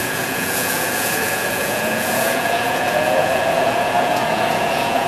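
Taipei Metro C381 train running in a tunnel, heard from inside the car: steady rumble with a high steady whine, and the traction inverter and motors' whine rising in pitch about one and a half seconds in as the train gathers speed. The train carries a software-modified inverter.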